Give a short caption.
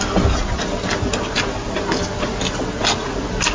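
Eating sounds: faint, irregular clicks and smacks of mouths chewing grilled chicken and rice.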